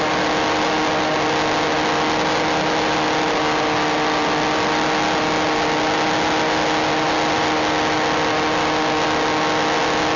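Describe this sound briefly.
Skywalker S800 flying wing's brushless electric motor and propeller heard from the onboard camera, running a steady whine at cruise throttle over a heavy rush of wind noise.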